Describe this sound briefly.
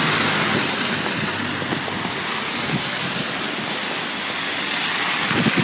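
Traffic on a snowy street: a truck passes close.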